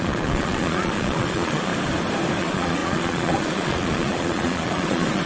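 Steady rush of a creek pouring over rock ledges in a small waterfall below.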